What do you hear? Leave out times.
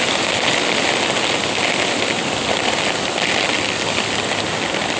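Steady outdoor rustling hiss that swells and fades in patches.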